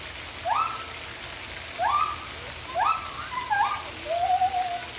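Gibbon calling: a series of short rising whoops about a second apart, then quicker notes and a longer held hoot near the end, over a steady background hiss.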